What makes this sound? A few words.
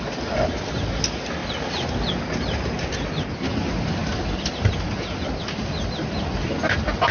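rooster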